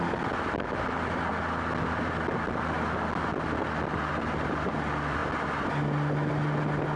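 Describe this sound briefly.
BMW exhaust heard right at the tailpipes while driving, with road and wind rush.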